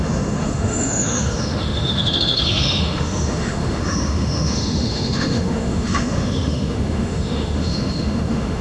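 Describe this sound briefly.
Outdoor ambience: scattered bird chirps and short warbling calls over steady background noise.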